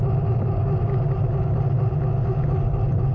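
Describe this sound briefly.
A Onewheel's electric hub motor whining steadily at cruising speed, several steady tones over a low, even rumble of tyre and wind noise.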